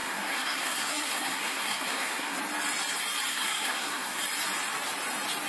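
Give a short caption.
CNC tube bending machine running without bending: a steady machine hum with a constant low tone under an even hiss, holding one level with no strokes or knocks.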